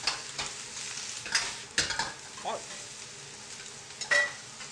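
Shredded cabbage sizzling as it is stir-fried in an iron wok, with a metal wok ladle scraping and clanking against the pan several times; the loudest is a short ringing clank about four seconds in.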